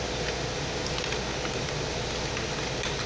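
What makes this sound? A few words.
computer keyboard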